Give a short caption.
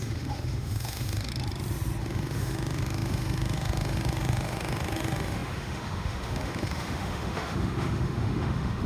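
A vehicle running steadily: a continuous low rumble of engine and road noise.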